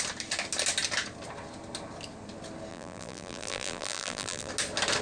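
Plastic bag crinkling and crackling as it is handled and opened, in quick irregular crackles, busiest near the start and again near the end.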